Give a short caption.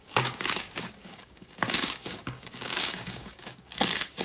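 Slime squeezed and kneaded by hand.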